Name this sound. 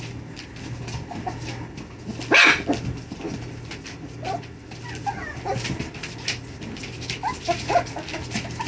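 puppy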